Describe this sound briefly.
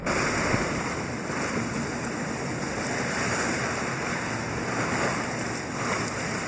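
Shallow sea water lapping and sloshing close to the microphone in a steady wash of small waves.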